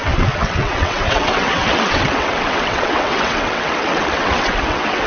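Shallow river current rushing steadily over stones.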